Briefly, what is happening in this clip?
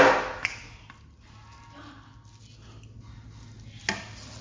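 Kitchen handling sounds of a creamy sauce being scraped from a pot and spread over bread in a glass baking dish: scraping and stirring noises.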